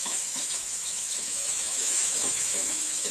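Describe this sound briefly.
Chopped shallots, garlic and chillies sizzling loudly and steadily in hot oil in a wok, with light crackling and the scrape of a spatula stirring them.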